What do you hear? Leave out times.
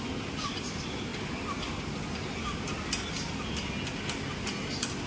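Steady gym room noise with scattered light clicks and ticks at irregular moments.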